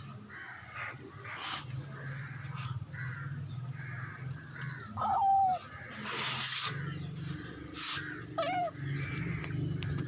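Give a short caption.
Crows cawing again and again, with a kitten giving three short mews and a few sharp clicks close by.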